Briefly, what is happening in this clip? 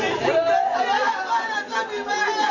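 Several voices talking and calling out over one another at once, the voices overlapping with no pause.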